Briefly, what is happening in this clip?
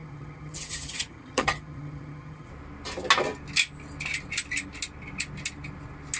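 Plastic PPR pipe fittings clattering against each other and the pan they lie in as they are rummaged through and picked out: irregular clusters of sharp clicks and knocks, over a steady low hum.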